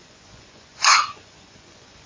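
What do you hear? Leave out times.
A mallet striking the handle of a wood-carving gouge, driving it into the wood: five sharp knocks at an uneven pace, each dying away quickly.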